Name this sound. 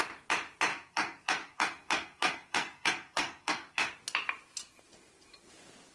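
hammer on anvil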